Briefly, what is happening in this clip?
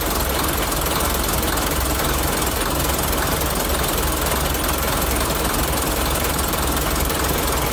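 Diesel local railcar with its engine running steadily: a constant drone with a deep, low rumble and no change in pace.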